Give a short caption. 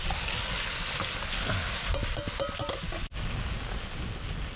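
Food sizzling in a pot over a cooking fire.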